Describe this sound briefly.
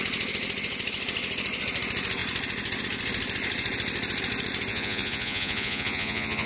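Diesel engine running steadily with a fast, even knocking beat.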